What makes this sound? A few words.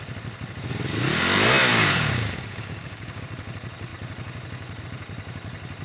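motorcycle exhaust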